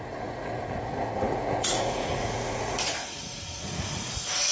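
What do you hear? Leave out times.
Small electric vacuum pump humming steadily, two sharp clicks.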